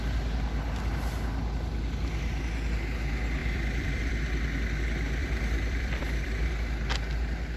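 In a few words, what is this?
bus engine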